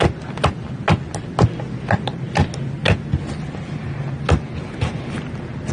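Clear slime pressed and folded by fingers, with trapped air popping in sharp clicks about twice a second, thinning out to a few fainter pops after about three seconds.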